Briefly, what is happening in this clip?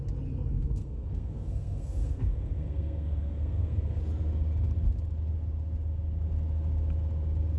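Steady low rumble of a car driving along, engine and tyres on the asphalt, heard from inside the moving car.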